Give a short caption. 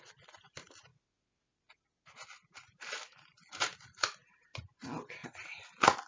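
Paper envelope being rustled and torn open.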